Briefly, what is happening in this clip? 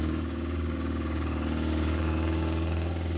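1969 Ford Capri Mk1 engine heard from inside the cabin while driving, its pitch rising and falling with the revs.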